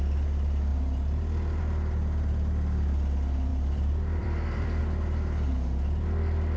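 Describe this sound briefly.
Mini excavator's diesel engine running steadily.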